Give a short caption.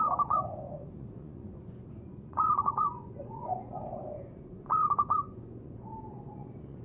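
Zebra dove (perkutut) cooing.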